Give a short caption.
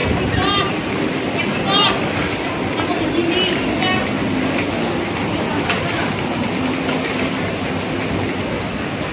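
Busy street market ambience: passers-by's voices over a steady hum of street noise.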